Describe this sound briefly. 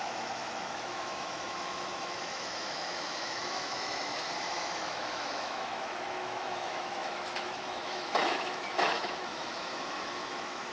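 Wacker Neuson EW100 wheeled excavator running steadily under load as it works mud with its tiltrotator bucket.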